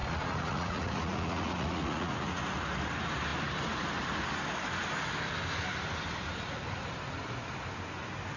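Lionel New York Central 4-6-4 Hudson #773 O-scale model steam locomotive running on three-rail track with a train of cars: a steady running noise of its motor and wheels, loudest about a second in and easing slowly.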